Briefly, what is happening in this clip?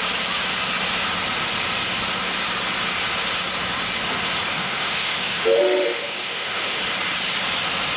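Steam locomotive 3526, a NSWGR 35 class, venting steam in a loud, steady hiss while it stands on the turntable.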